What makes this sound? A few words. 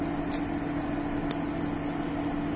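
piston ring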